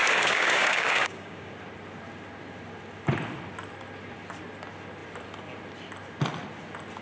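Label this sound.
table tennis ball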